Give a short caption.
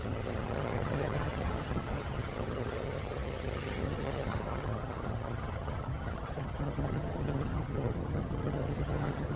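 Motor cruiser under way at sea: wind buffeting the microphone over a steady rumble of engine and water.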